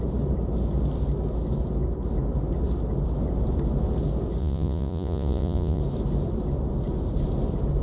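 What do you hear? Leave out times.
Steady low rumble of road and wind noise heard inside a car driving along a highway in storm winds.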